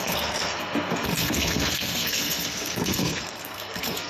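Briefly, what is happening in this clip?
Vacuum cleaner running steadily through a bare metal wand, with crunching and rattling as small hard debris is sucked up and clatters through the tube.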